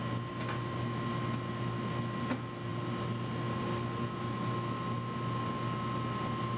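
Central air-conditioner outdoor condenser unit running steadily: the compressor's low hum and the condenser fan's rush of air, with a faint steady high tone. A couple of light taps about a second and two seconds in.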